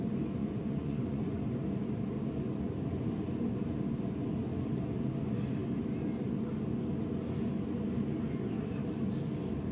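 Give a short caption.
Gas wok-range burner running on high under an empty steel wok, a loud, steady rush of flame, as the new pan is burned in.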